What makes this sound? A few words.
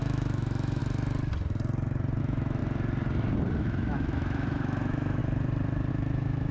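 motorcycle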